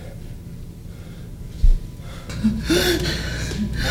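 A dull low thump about two seconds in, then a man's gasping, breathy vocal sounds.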